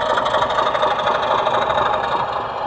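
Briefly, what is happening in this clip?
Sound decoder in a model BR Class 24 diesel locomotive, playing a recorded Sulzer engine through its small on-board speaker.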